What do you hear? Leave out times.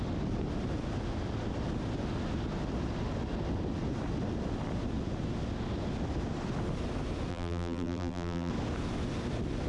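Steady wind rush buffeting the GoPro's microphone while riding a Kawasaki ZRX1100 motorcycle, its inline-four engine running beneath the wind.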